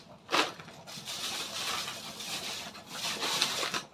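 Plastic grocery bags and packets crinkling and rustling as they are handled, with a sharp crackle about half a second in.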